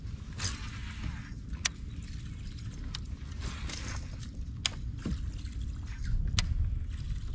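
Low steady rumble of wind and water around a fishing kayak while a topwater frog lure is cast and worked. Four sharp clicks are spread through it, with two short splashy hisses about a half and four seconds in.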